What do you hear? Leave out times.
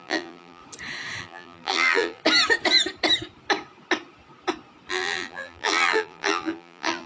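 A woman coughing on purpose for a coughing challenge, over and over in runs of several coughs with short pauses between.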